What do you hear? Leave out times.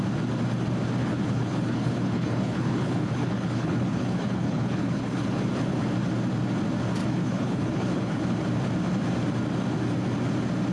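Steady in-flight cabin noise of a Boeing 767-300 airliner heard from inside the cabin: a constant low hum from the twin turbofan engines mixed with the rush of airflow, unchanging throughout.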